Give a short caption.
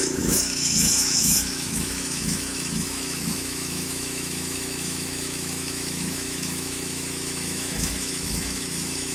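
Gas-powered Karcher 3,000 PSI pressure washer being pull-started and catching at once.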